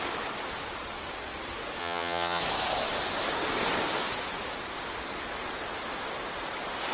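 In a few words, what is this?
ocean waves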